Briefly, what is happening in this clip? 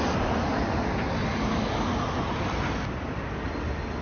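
Street traffic: cars driving past on a city road, a steady noise of engines and tyres.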